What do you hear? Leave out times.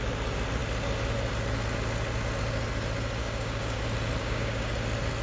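The Ford diesel engine of a 1996 Ford 555D backhoe idling steadily.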